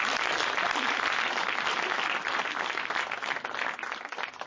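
Applause, many hands clapping together, dying away over the last two seconds.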